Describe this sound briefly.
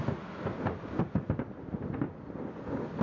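Aerial firework shells bursting in a dense barrage: a continuous rumble of overlapping booms.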